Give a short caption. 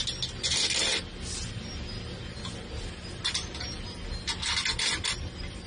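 Metal clicks and short rattles as the hold-down clamps on an aluminium-extrusion router table are loosened and the cut board is lifted off.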